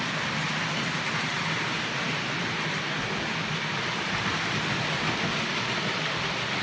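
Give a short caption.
OO gauge model trains running on the layout: a steady whirring hiss of motors and wheels on the track.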